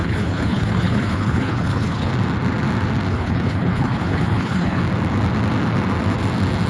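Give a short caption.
E-2 LOX/kerosene oxidizer-rich staged-combustion liquid rocket engine (about 22,000 lbf thrust) firing at full thrust on a test stand. Its exhaust makes a loud, steady rushing noise, deepest and strongest in the low range, with no change in level or pitch.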